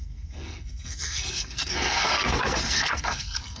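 Paper rustling and sliding as a picture-book page is turned by hand and pressed flat, with a few small clicks; it grows louder through the middle.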